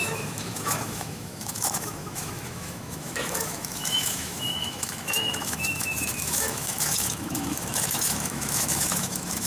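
Chunks of pine bark clicking and rustling as hands press them in around an orchid's roots. A bird chirps a few short high notes in the background about four to six seconds in.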